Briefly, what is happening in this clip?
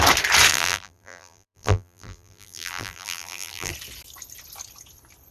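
Hands handling packaged fresh mussels: the plastic tray and its film crinkling and tearing, and mussel shells clicking against each other.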